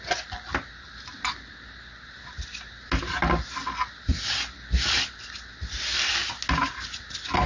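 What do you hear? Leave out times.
Hands handling a circuit board and clipped wire leads on a wooden bench: scattered clicks, taps and rubs as the board is turned over, with a faint steady high whine underneath.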